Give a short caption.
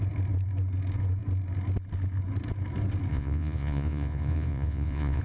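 Loud, steady low rumble of a bicycle riding over wet pavement, the road vibration and wind picked up by a GoPro camera clamped to the seat post.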